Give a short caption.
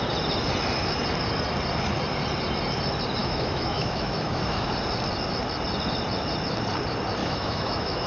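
Insects chirping steadily in a high, pulsing band over a constant rumble of city traffic.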